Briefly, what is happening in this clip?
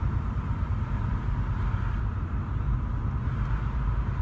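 Steady in-cabin road noise of a Volkswagen Polo driving at motorway speed: a low rumble of tyres and engine.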